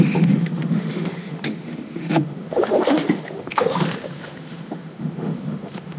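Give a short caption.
Bursts of splashing from a hooked bass thrashing at the water's surface beside a kayak, several times over.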